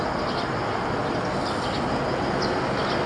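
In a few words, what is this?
train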